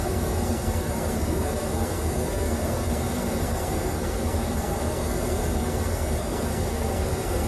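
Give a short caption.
Pink noise played through an auditorium's sound system as a test signal for measuring and equalising the room: a steady, unchanging hiss with a heavy bass rumble.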